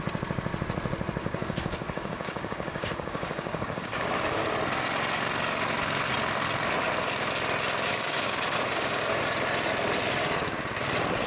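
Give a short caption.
Yerf-Dog go-kart's small engine running as it drives around.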